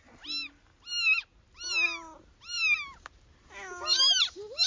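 Kittens mewing: a string of about eight short, high-pitched cries, each rising and falling, with a few lower-pitched calls mixed in.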